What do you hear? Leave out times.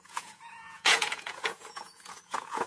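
Chickens clucking, with many sharp knocks and clatters.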